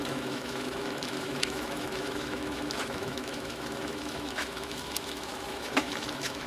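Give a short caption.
Bicycle rolling over interlocking paving stones, heard from a camera on the bike: a steady tyre and drivetrain hum with scattered sharp clicks and rattles as it crosses the joints.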